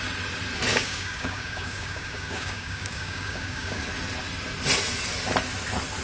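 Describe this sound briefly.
Handfuls of mushrooms being dropped and pressed into a pot of water.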